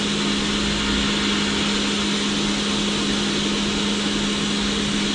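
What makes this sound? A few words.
hot air gun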